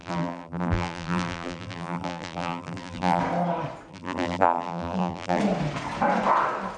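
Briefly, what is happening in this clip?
Cardigan Welsh Corgis barking and yipping at each other in rough play, in repeated short bursts.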